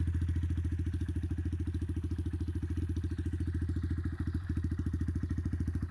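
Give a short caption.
Honda MSX125 (Grom)'s single-cylinder four-stroke engine idling steadily through an aftermarket Black Widow stainless exhaust, its low note holding the same pitch throughout with no revs.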